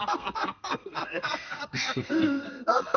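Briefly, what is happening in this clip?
A man gagging and coughing after gulping beer spiked with shaving cream, with laughter.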